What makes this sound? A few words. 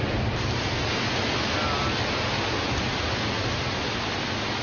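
waterfall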